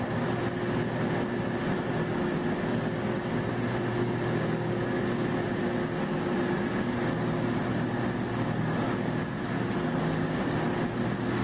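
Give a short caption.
Plastic recycling wash-and-dry line running: a rotating screen drum, motors and dryer blowers make a loud, steady drone with a low hum and several held tones.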